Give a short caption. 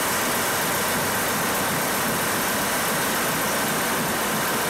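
John Deere 9410 tractor's diesel engine running steadily just after start-up, run to check the newly fitted water pump and hoses for coolant leaks.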